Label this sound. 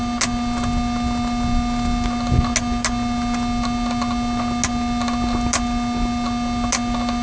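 solenoid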